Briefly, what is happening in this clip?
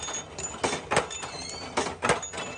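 Metalworking machinery clanking.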